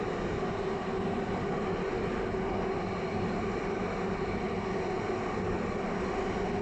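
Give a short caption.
Inside the car of an Alstom Metropolis C751C metro train running through a tunnel: a steady rumble of wheels on rail, with a faint humming whine that shifts in pitch.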